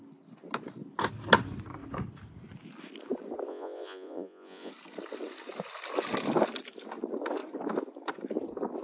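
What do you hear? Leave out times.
Plastic buckets being handled and emptied, soaked horse feed and water poured out, with scattered knocks and rustles.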